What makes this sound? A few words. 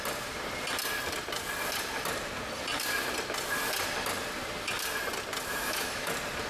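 weaving machine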